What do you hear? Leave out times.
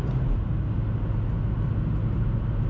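Steady in-cabin drone of a 2013 BMW 116i at high autobahn speed, around 160 km/h in fifth gear. The low engine note runs under a constant hiss of tyre and wind noise.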